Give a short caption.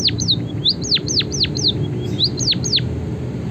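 White-headed munia singing.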